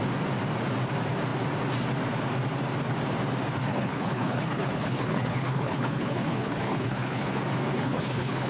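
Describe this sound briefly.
Subway train running on the track: a loud, steady, unbroken rumble.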